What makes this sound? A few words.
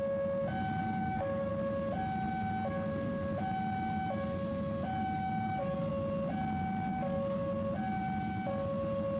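level crossing alarm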